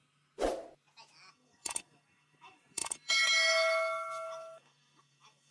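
A dull thump about half a second in and a few sharp knocks, then a loud clang of struck metal that rings on with several clear tones for about a second and a half before dying away.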